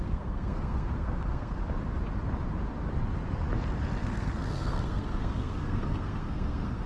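Steady low outdoor rumble while walking on a paved path, with faint footsteps ticking through it.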